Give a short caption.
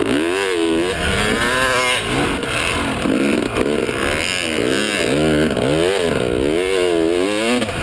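Dirt bike engine heard up close from the bike itself, revving up and dropping back again and again as the rider accelerates and brakes around the turns of a motocross track.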